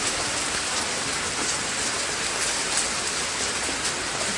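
Steady monsoon rain falling without a break: an even, dense hiss with scattered drop ticks.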